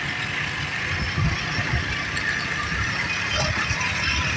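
A farm tractor's diesel engine running and fading as it drives away down the road, under an irregular low rumble.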